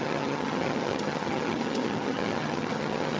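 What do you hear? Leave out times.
Cabin noise of a 2011 Gillig Advantage bus under way.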